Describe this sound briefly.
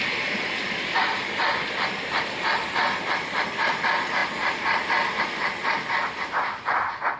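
Märklin model train running: a steady hiss with an even clicking that grows stronger.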